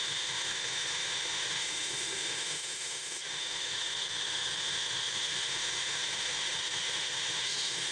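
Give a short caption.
Knife-making belt grinder running steadily with a flexible P-Flex abrasive belt: a constant hiss with a high whine, the blade mostly held clear of the belt.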